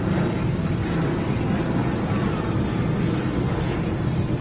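Steady low roar of a Boeing 737-800's CFM56 jet engines as the airliner flies overhead.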